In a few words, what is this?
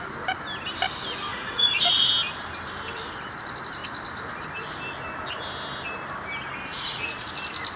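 songbird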